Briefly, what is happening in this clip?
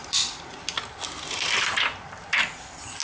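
Protective plastic film being peeled off a replacement phone display.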